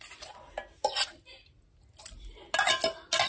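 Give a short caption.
Metal spoon clinking and scraping against a tin can and a metal saucepan.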